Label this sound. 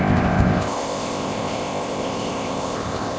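sawmill engine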